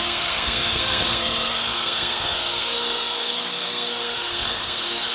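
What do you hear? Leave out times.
Three-phase electric FS4 walk-behind floor saw cutting 75 mm deep into a water-cooled concrete floor: a steady, loud grinding hiss with a constant whine underneath.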